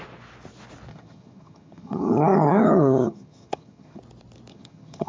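Jack Russell terrier growling: one loud, pitched growl about two seconds in, lasting just over a second, its pitch wobbling up and down. A second growl starts near the end.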